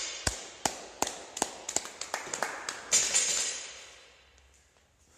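A dropped barbell loaded with rubber bumper plates bouncing and rattling on the floor as it settles, a string of sharp knocks that come quicker and fainter until they stop about two and a half seconds in.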